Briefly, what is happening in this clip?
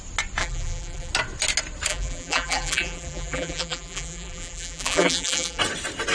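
Steel hand tools clinking on the valve gear of a Maruti Suzuki Alto engine as the tappets are adjusted: a ring spanner and screwdriver tapping and turning on the rocker-arm adjusting screws and locknuts. Scattered sharp metallic clicks.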